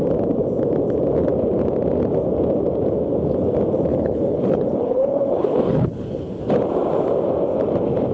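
Wind buffeting the microphone of a paraglider pilot's camera in flight: a steady low rush of airflow that drops briefly about six seconds in.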